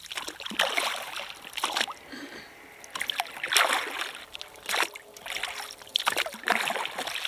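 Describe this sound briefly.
Oars of an inflatable dinghy being rowed through calm water.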